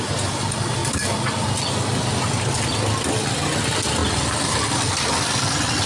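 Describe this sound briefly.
Steel cleavers chopping whole chickens on round wooden chopping blocks: irregular sharp knocks.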